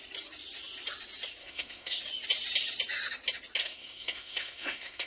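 Little egret nestlings in the nest making quick, irregular ticking and clicking calls, with a few short hissy bursts of chatter.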